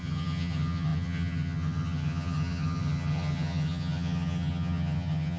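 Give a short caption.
Canadian Pacific diesel-electric locomotive 8845 approaching and passing, its engine running with a steady low drone that grows louder.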